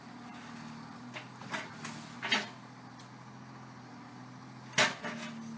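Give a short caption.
Volvo EC25 mini excavator's diesel engine running under hydraulic load, with repeated sharp knocks and several longer scraping stretches as its steel bucket strikes and drags against a large lump of concrete and rubble.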